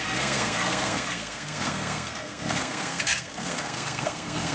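Off-road 4x4's engine revving up and down under load as it crawls through a muddy ditch, with a brief high-pitched squeak about three seconds in.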